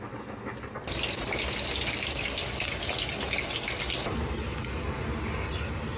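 Water running from a tap for about three seconds, starting and stopping suddenly, with quieter handling clicks and bumps before and after.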